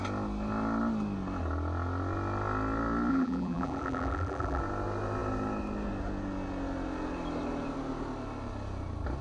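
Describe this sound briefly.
Yamaha MT-15's 155 cc single-cylinder engine running under way.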